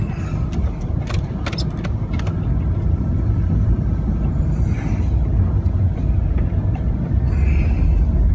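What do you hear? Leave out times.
Pickup truck driving slowly through deep snow, heard from inside the cab: a steady low rumble of engine and tyres.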